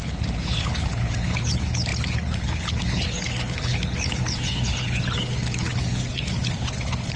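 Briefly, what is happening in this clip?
Outdoor river ambience: a steady low rumble, with light water splashing and lapping from fish jumping at the river surface. Birds chirp now and then.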